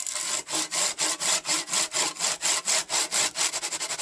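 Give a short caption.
Hand saw cutting through a wooden board in a homemade miter-saw guide.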